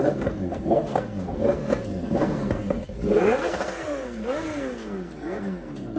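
Motorcycle engines revving at a bike meet-up. From about halfway in, one engine is blipped repeatedly: the pitch jumps up and falls back about twice a second. Before that, several revving engines overlap.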